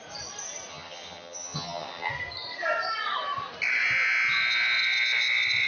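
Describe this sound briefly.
Basketball game on a hardwood gym floor: sneakers squeaking and the ball bouncing, with voices in a large echoing hall.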